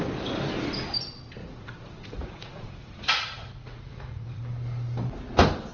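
Doors being handled: a sliding glass balcony door moving in its track, then a sharp knock near the end as a kitchen cabinet door shuts.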